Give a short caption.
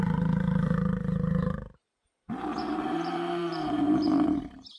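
African buffalo bellowing.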